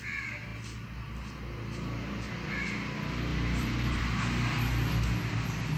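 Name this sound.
vehicle engine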